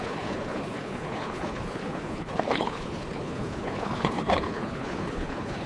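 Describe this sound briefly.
Ocean surf: a steady wash of waves and water.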